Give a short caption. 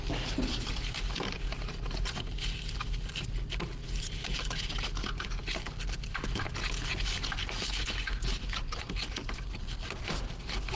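Hands handling rubber hoses, plastic fittings and hose clamps during an evap purge valve swap: scattered clicks, light knocks and scrapes, over a steady low hum.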